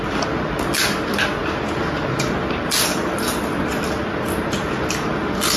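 A few short, sharp crackles over a steady faint hiss: a crisp papad being broken and crunched while eating by hand.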